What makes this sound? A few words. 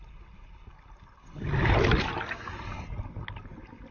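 diver bubbles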